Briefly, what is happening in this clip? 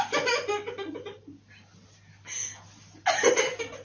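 A girl laughing and giggling in several short bursts.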